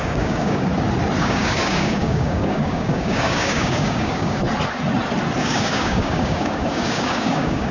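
Small river waves washing up a sandy bank, a hiss swelling and fading every second or two, over wind rumbling on the microphone. Two brief knocks come in the second half.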